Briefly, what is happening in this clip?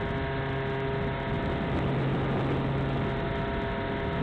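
A large RC plane's engine and propeller running steadily, heard close up from the wing, with rushing air over the microphone.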